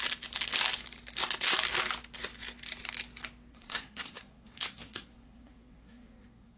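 A foil trading-card pack wrapper is torn open and crinkled. The crackling is dense for about three seconds, then comes in a few separate crinkles and stops about five and a half seconds in.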